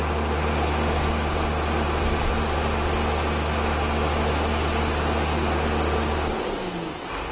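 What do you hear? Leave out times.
Heavy diesel engine running steadily.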